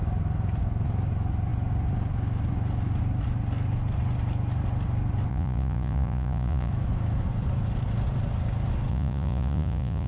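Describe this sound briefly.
Motorcycle engine running steadily at cruising speed, heard from on the bike, with wind and road noise.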